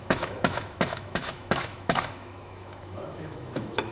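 Potatoes being sliced thin on a plastic cutting board: sharp, evenly spaced cutting clicks about three a second for about two seconds, then one more near the end.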